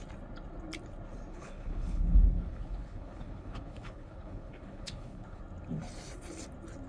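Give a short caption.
Close-miked chewing of chicken curry and rice: soft wet mouth smacks and scattered small clicks.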